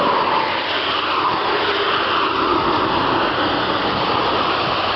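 Steady rushing noise of road traffic going by, with no breaks or sharp sounds.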